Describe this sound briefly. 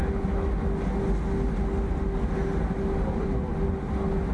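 Cabin noise of an Airbus A320-232 taxiing: its IAE V2500 engines running at taxi power, heard from a window seat over the wing as a steady low rumble with a constant humming tone.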